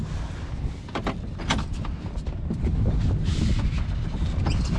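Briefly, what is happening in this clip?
Wind buffeting the microphone in a steady low rumble, with scattered knocks and rattles as a fibreglass cockpit locker lid is lifted and things inside the locker are moved about.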